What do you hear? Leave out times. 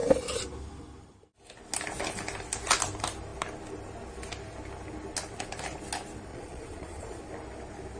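Metal kitchenware clinking and knocking: steel vessels and an iron tawa being handled.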